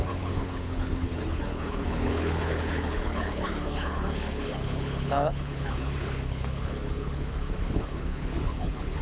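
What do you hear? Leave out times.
Small motorcycle engine running steadily while being ridden along a road.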